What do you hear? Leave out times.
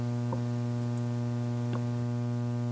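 Steady electrical mains hum on the audio feed.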